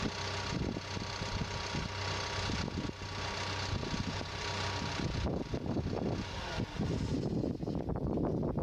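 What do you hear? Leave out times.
Caterpillar D5K2 crawler dozer's diesel engine running steadily while the blade is worked on the hydraulics.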